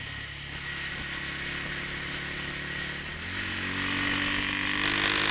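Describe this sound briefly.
1970 BSA Starfire 250's single-cylinder four-stroke engine pulling on the move, heard from onboard.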